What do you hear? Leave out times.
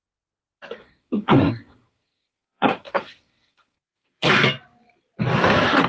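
Handling noise as electrical wires and a screwdriver are moved about on a workbench: a series of about six short scrapes and knocks.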